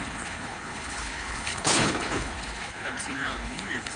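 Low steady rumble of a carbureted muscle-car engine idling, with one loud sharp bang about two seconds in.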